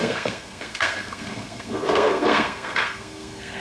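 Handling noise as a wristwatch on a leather strap is picked up off a tabletop: a sharp click about a second in, then soft rubbing and shuffling.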